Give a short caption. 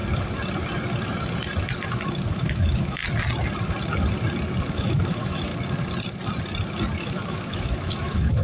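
Small wheels of a scooter-like ride rolling along asphalt, a low uneven rumble that swells several times.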